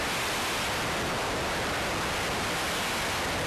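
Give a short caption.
Steady rush of airflow and propeller noise on an RC plane's onboard camera microphone in flight.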